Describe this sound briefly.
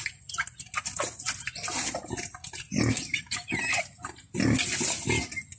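A sow and her newborn black piglets grunting, with short high squeaks mixed in: an irregular run of short grunts.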